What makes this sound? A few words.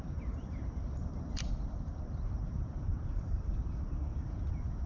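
insects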